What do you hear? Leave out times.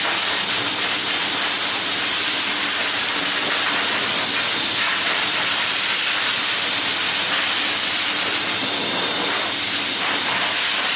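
Pet grooming dryer blowing air through its hose and nozzle: a steady rushing hiss with a faint high whine.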